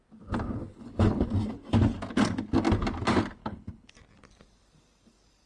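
A quick run of plastic clicks, knocks and rattles lasting about three seconds as the casing and front paper tray of an HP Photosmart C3180 printer are handled.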